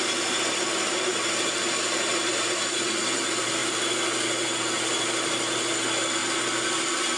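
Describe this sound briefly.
Band saw running and cutting through a thick block of wood, slicing a thin slab off it. The sound is a steady, loud sawing hiss over the motor's hum.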